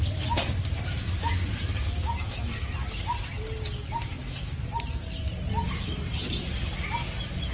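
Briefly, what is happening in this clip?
Birds calling.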